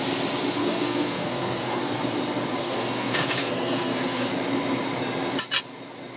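Steady running noise of the CNC lathe and its automatic rod loader, a hum with a few steady tones. About five and a half seconds in there is a sharp metallic clank, and the running noise drops off after it.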